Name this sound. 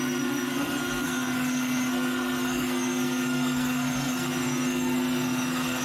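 CNC router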